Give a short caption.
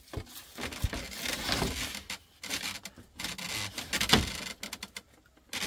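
Irregular clicks, knocks and rustling of objects being handled.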